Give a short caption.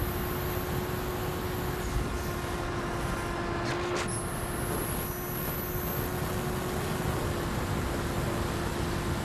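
Model airplane's motor and propeller running steadily, heard from the onboard camera with wind rushing over the airframe. There is a steady hum with a high whine above it; the whine drops out and comes back a few times as the pitch shifts slightly.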